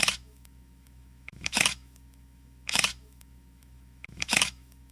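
Camera shutter sound clicking four times at a steady pace, about one and a half seconds apart, each a quick sharp snap.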